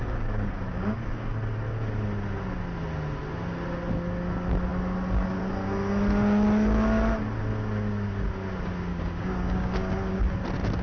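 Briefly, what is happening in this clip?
Racing car engine at full effort on track.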